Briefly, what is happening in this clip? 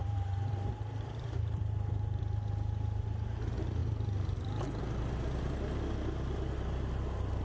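Motorcycle engine running while riding.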